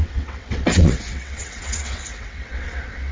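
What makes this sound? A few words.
metal jingle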